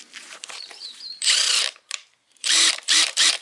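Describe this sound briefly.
Makita cordless brushless drill driving a blind rivet adapter, run in short trigger pulls.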